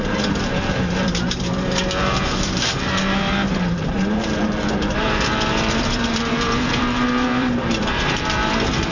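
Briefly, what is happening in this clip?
Peugeot 106 N2 rally car engine heard from inside the cabin, running hard at high revs.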